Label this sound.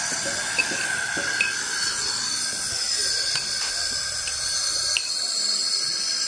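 hammer and chisel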